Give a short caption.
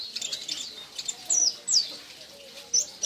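Purple-throated sunbird (Leptocoma sperata) singing: a quick, irregular run of thin, high chirps and whistles, many sliding sharply down in pitch, in short clusters.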